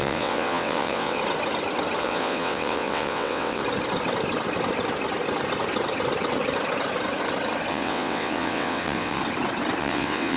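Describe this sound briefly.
Scania R420 tractor unit's 12-litre inline-six diesel engine idling steadily.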